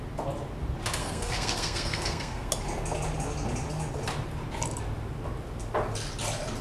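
Plastic backgammon checkers clicking and scraping on the board as a player picks them up and sets them down, a few separate clicks among short sliding sounds, over a steady low hum.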